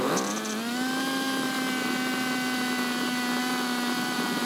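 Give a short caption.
Small red petrol engine driving a homemade microwave-transformer generator.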